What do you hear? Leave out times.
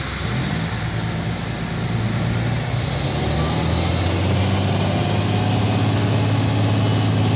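Heavy truck's diesel engine running as the truck pulls away and drives slowly, heard from inside the cab.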